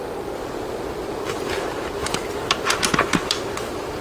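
Airsoft sniper rifle's bolt being worked to chamber the next BB: a quick run of sharp clicks and clacks about three seconds in. Steady wind noise lies under it.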